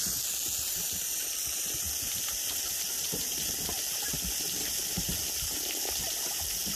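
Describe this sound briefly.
Garden hose spraying a steady stream of water, a continuous hiss of spray and spatter.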